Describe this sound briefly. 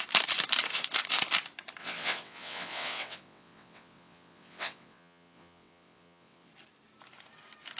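Plastic bread wrapper crinkling in several bouts as it is handled.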